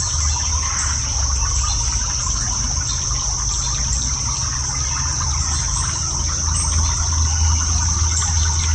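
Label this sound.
insects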